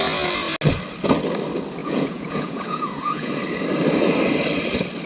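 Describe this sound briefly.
A 1/8-scale RC buggy with a 2250kv brushless motor running over gravel.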